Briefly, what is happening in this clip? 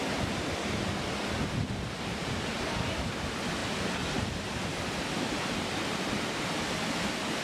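Virginia Falls, a tall waterfall pouring down a rock cliff onto the ledges and shallow pool below, making a steady rush of falling water.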